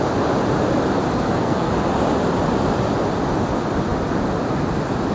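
Heavy storm surf breaking on a beach, a steady rush of waves mixed with strong wind on the microphone.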